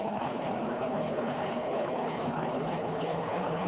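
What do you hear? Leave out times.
Pack of winged sprint cars racing on a dirt oval, several engines at full throttle with their pitches wavering against each other.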